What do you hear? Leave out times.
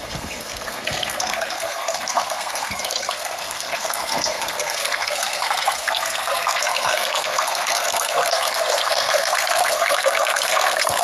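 Running water splashing steadily, growing gradually louder.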